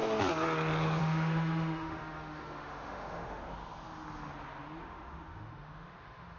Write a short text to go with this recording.
These boys have been using the roads of Reading for practice during lockdown, often cruising around midnight and 5.30am. The racing went on for a couple of hours with other cars, vans, buses and trucks having to negotiate their way along the 'racetrack'. The exhausts on some cars exploding and back firing like fire crackers. Sony M10 with built-in mics.